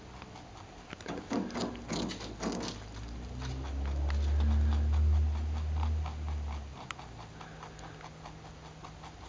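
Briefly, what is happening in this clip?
Lop-eared rabbit biting and crunching a raw carrot in short bursts of quick crisp bites.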